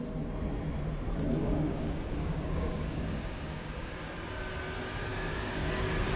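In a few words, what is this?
rumble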